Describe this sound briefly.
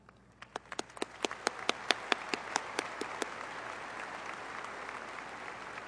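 Audience applause.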